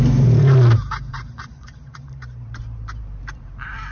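Dodge Charger Scat Pack's 392 HEMI V8 revved hard once, very loud for about a second, pitch rising and falling back, then settling to a steady idle. A string of short, sharp, irregular clicks follows over the idle.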